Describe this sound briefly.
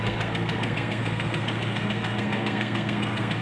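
JCB 3CX backhoe loader's four-cylinder diesel engine running steadily with an even clatter, heard from inside the cab.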